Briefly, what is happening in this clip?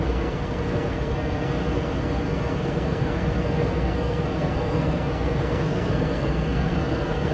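Heavy diesel truck engine idling steadily.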